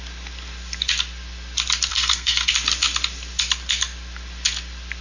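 Computer keyboard keys tapped as a password is typed: a single keystroke about a second in, a quick run of keystrokes in the middle, then a few more, over a steady low hum.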